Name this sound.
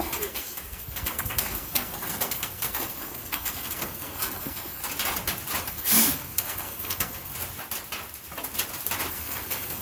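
ratchet strap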